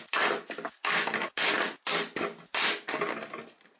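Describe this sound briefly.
Scrubbing strokes on a hiking shoe, close to the microphone.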